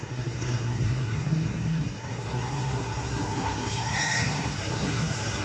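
A steady low mechanical hum with a few faint, thin tones in the middle.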